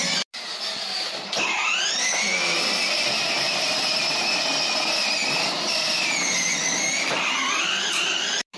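Electric ride-on toy motorcycle's 12-volt drive motor whining as it drives. Its pitch climbs about one and a half seconds in as it speeds up, holds steady, then sinks as it slows near the end, with two brief dropouts.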